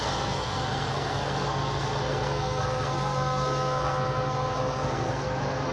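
John Deere combine harvester running under load while harvesting barley: a steady drone of the engine and threshing machinery, with a few steady tones held above it.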